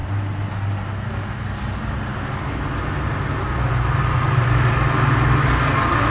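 A motor vehicle's engine running with a steady low hum, growing gradually louder.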